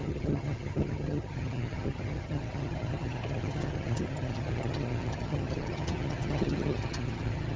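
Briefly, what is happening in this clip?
Boat motor running at no-wake idle speed.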